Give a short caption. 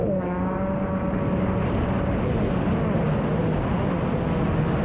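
Stand-up jet ski engine at racing throttle, heard from on board, its pitch repeatedly dipping and climbing again as the throttle is eased and reopened through the turns, over the hiss of water spray.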